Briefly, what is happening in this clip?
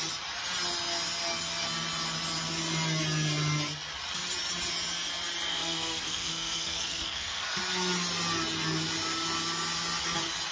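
Angle grinder grinding down weld seams on a car's steel floor pan: a continuous loud grinding whir of the disc on metal.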